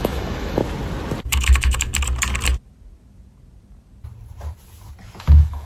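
Steady background noise with soft regular ticks, cut off by a burst of fast typing on a laptop keyboard: a dense run of clicks lasting about a second and a half. After a quiet stretch come two loud, dull thumps near the end.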